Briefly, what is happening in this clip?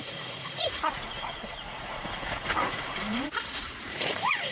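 Border collie whining and yipping in excitement: short high-pitched calls that glide up or down, scattered throughout.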